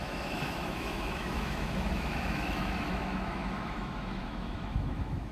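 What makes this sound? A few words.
vehicle engine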